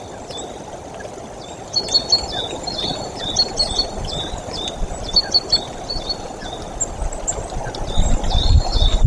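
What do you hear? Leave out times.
Small birds calling.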